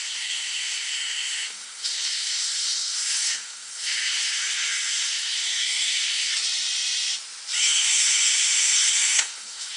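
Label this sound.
robot arm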